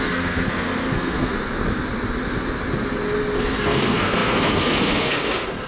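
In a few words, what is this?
excavator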